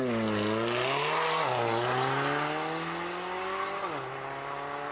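Mercedes-AMG CLA 45's turbocharged four-cylinder accelerating hard, its pitch climbing and then dropping at three quick upshifts: right at the start, about one and a half seconds in, and about four seconds in. It grows fainter as the car pulls away.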